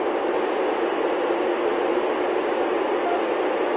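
Steady FM hiss from a Yaesu FT-897D receiver with its squelch open, between the ISS's downlink transmissions. No signal is coming down from the station while the school's next question goes up on the uplink.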